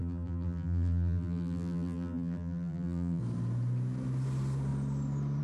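Heavily tuned twin-turbo BMW engine with two Garrett G25 turbochargers accelerating hard. The engine pitch climbs for about three and a half seconds, drops sharply at an upshift, then pulls on steadily. A faint high whistle rises and falls above it.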